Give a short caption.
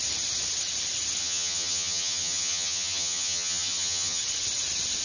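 Aluminium pressure cooker whistling: a loud steady hiss of steam escaping past the weight valve, the sign that the cooker is at full pressure.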